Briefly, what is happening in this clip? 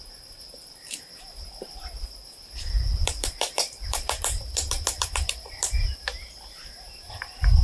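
Steady high-pitched insect drone with scattered sharp clicks and knocks.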